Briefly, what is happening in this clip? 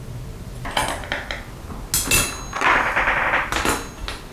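Small metal knife parts (steel liners, brass pins, tools) being handled and set down on a wooden workbench, giving scattered clinks and knocks.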